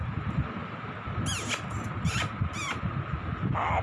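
Dogs playing close to the phone: three short, high squeaks, each falling in pitch, over irregular thumps and rustling.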